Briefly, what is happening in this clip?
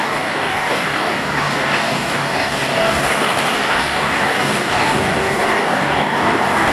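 Tatra 815 UDS-114 telescopic excavator working: its diesel engine runs steadily under hydraulic load, with a faint whine that comes and goes as the boom digs soil and swings to load the tipper.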